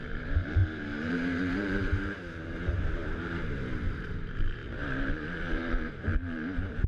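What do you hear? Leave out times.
Kawasaki motocross bike engine, heard from a helmet-mounted camera, revving hard and dropping back again and again as the rider accelerates, shifts and brakes, its pitch rising and falling.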